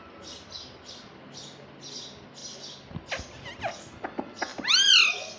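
Indian ringneck parakeet making soft, evenly spaced hissy sounds about twice a second, then a few quick falling squeaks. Near the end it gives one loud arched call that rises and falls, about half a second long.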